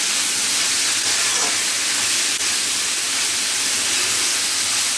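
Spring onion greens, moong dal and green peas sizzling steadily in oil in a kadhai over a gas flame, with a long ladle stirring through them and scraping the pan briefly about one and a half seconds in.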